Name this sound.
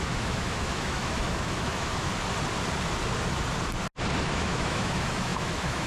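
waterfall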